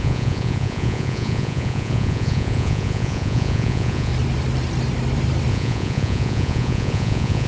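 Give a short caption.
Strong wind rustling through leafy trees over a steady low mechanical hum.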